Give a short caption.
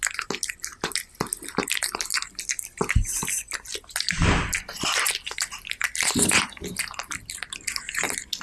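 A cat chewing and biting raw meat close to the microphone: a fast, irregular run of smacking and crunching clicks.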